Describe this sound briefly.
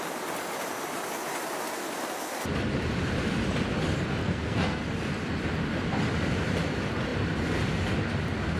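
Freight train cars rolling past on the rails in a steady, unbroken run.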